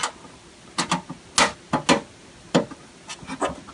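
Sheet-metal top cover of a desktop PC case being slid back into place on the chassis: scattered light clicks and knocks, the loudest about one and a half seconds in.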